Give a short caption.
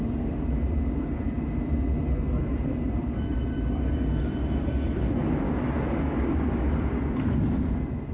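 A London Underground S7 Stock train stands at the platform with a steady low rumble.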